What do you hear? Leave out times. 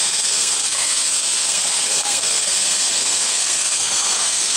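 Steady, even hissing ambience.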